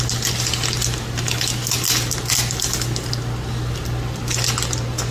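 A plastic snack wrapper crackling and tearing as it is opened by hand: irregular sharp crinkles and clicks, over a steady low hum.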